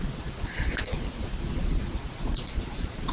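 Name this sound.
computer mouse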